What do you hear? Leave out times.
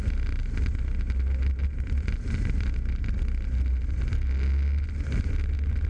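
Rotax Max Junior 125cc two-stroke kart engine running hard at race speed, heard from onboard with wind on the microphone, its note shifting slightly through the corners, with other karts' engines close by.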